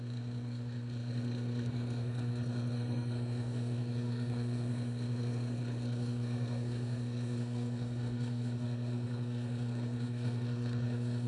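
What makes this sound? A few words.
electric motor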